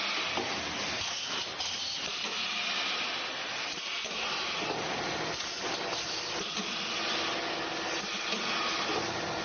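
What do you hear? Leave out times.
Automatic bag-packing machines running: a steady hiss with frequent, irregular clicks and knocks from the mechanism.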